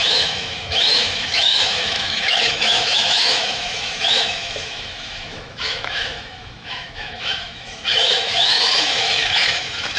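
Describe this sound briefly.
LaTrax 1/18-scale electric RC car driving on a hardwood floor: its motor and gears whine, rising and falling in pitch as the throttle is blipped over and over, with short squeals as the tyres skid on the wood.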